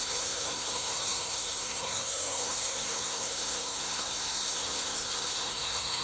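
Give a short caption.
Angle grinder motor running without load, its speed set by an AC dimmer.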